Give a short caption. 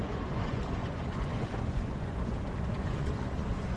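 Ocean waves washing and splashing over lava rock and into a tide pool, a steady wash of surf with wind rumbling on the microphone.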